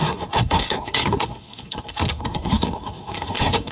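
Clear plastic blister tray clicking and crackling as small plastic accessory hands are worked out of it: a scattered string of sharp clicks with quieter stretches between.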